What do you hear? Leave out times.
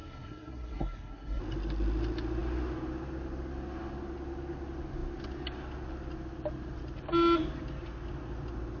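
Steady engine and tyre rumble of a car driving, heard from inside the cabin.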